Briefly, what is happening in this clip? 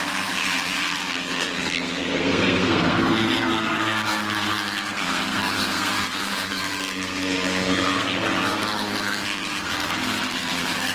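Several racing motorcycles running hard at high revs along the circuit, their engine notes rising and falling in pitch as they pass.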